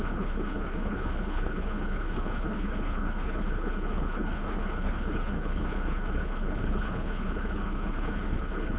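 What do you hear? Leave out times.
Truck's diesel engine idling steadily, heard from inside the cab.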